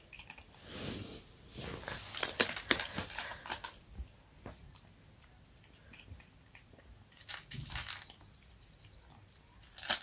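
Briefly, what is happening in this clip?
A kitten chewing dry cat kibble, a rapid run of small crunches.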